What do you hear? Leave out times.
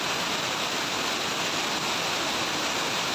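Several small motorcycles with loud aftermarket exhaust pipes held at high revs together in a loudest-pipe contest, one steady, loud, distorted exhaust noise with no single engine standing out.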